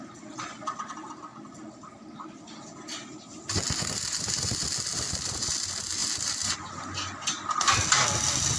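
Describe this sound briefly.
Electric arc welding on a steel stair tread.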